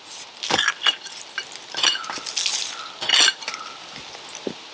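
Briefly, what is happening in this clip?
Steel shovel blade chopping and scraping into stony, root-filled soil, with about four sharp clinks as it strikes rocks.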